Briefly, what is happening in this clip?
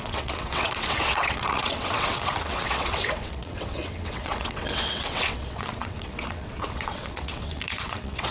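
Close-up chewing and biting of seafood.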